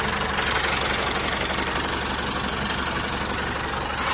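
Small motor of a DIY mini tractor running steadily with a fast, even chugging, its pitch and level holding constant.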